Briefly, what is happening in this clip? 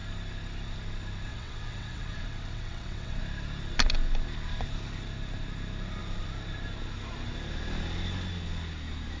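ATV engine running steadily under way on a dirt trail.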